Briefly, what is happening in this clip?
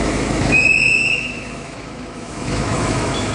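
Small portable petrol generator running steadily under load, powering an airless paint sprayer.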